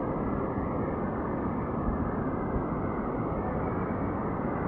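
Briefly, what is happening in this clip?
Very heavy rain pouring down steadily onto pavement and a roof, with runoff streaming off the roof edge.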